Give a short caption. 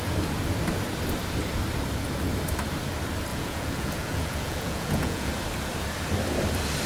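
Steady rain with low rolling thunder.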